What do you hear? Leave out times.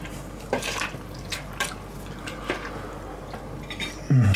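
Fork clinking and scraping on a plate as lasagne is eaten, a string of light separate clicks.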